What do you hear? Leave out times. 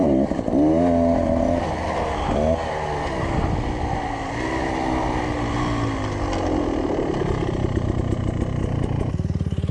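2019 Beta Xtrainer's two-stroke engine ridden hard on a dirt motocross track, revving up and down over and over through throttle and gear changes.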